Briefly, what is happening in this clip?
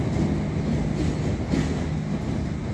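Materfer diesel-electric railcar running past on the rails.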